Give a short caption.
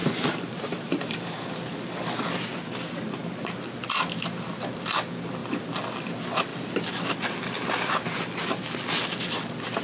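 A person biting and chewing crispy fried onion rings, with scattered sharp crunches and wet mouth sounds.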